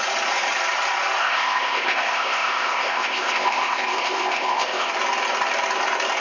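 Recorded Rolls-Royce Merlin V-12 engine sound of a P-51 Mustang, played at throttle-up by a Shockwave sound module through two 3-inch Aerosound speakers. It runs loud and steady, with little deep bass.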